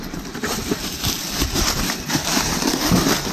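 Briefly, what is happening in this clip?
Mountain bike rolling over a trail of dry fallen leaves: the tyres crunch and rustle through the leaves, with irregular knocks and rattles from the bike over bumps.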